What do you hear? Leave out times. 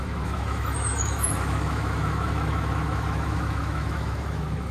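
Diesel engine of a 2006 Peterbilt 379 truck tractor idling steadily.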